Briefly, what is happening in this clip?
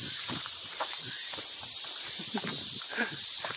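Loud, steady high-pitched buzzing of summer cicadas.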